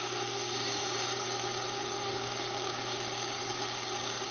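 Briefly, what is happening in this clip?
Electric wet saw cutting agate: a steady motor hum under a high, even grinding tone as the stone is hand-fed into the water-cooled blade.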